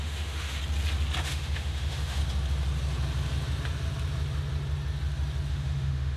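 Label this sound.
truck engine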